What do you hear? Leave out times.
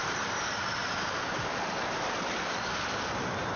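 Heavy storm surf breaking against a pier, a loud, dense wash of waves and wind.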